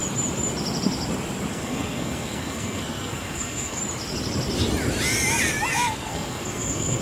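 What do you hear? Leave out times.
Storm and forest ambience.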